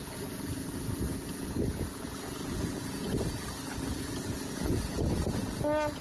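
Outboard motor running steadily at trolling speed, a low hum under irregular low gusts of wind on the microphone. A brief voiced call comes near the end.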